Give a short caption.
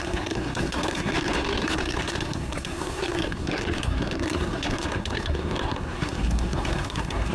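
Toddler's plastic tricycle rolling over a concrete sidewalk, its wheels and frame rattling with many irregular clicks and knocks.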